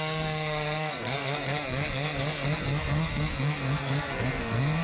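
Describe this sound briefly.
Two-stroke petrol chainsaw cutting into the trunk of a standing teak tree.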